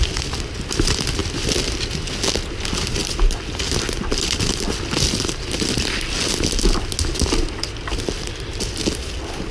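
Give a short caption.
Footsteps crunching through dry pine needles, twigs and leaf litter on a forest floor, with irregular snaps and crackles as sticks break underfoot.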